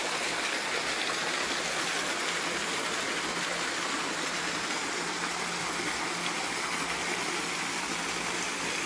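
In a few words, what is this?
waterfall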